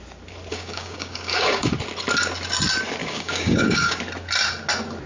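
Refrigerant gauges with brass quick couplers being handled and pulled out of a canvas pouch. From about a second in there is a string of light metal clinks and knocks with rustling, a few of the clinks ringing briefly.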